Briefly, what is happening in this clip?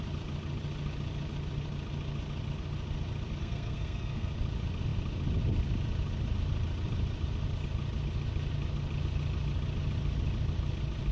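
Heavy diesel engine running steadily.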